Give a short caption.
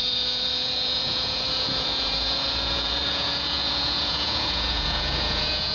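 Brushless spindle motor from a hard disk drive, run on a single coil pulsed at 12 V by a power MOSFET that an Arduino switches from a reed-switch sensor.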